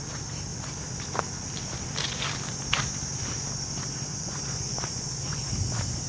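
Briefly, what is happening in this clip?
Insects, crickets or cicadas, making a steady high-pitched buzz, with irregular footsteps on a dirt path and a faint low hum underneath.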